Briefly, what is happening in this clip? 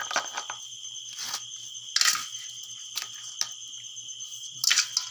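Crickets chirping in a steady, high-pitched chorus.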